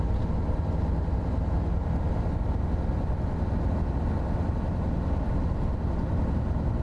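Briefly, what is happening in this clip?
Isuzu Gala III coach's 12PE1 V12 diesel engine running steadily under way, heard from inside the coach, with road and tyre noise. The engine note holds an even pitch, as at a steady cruising speed.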